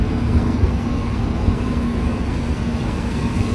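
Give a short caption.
Shinkansen train running at the station.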